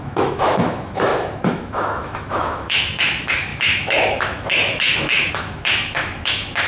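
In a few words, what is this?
hand slaps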